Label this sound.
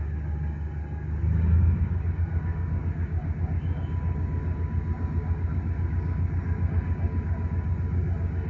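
diesel train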